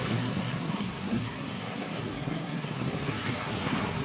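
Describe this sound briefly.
Motorcycle engine running steadily, heard close up from the pillion seat, with surrounding traffic noise.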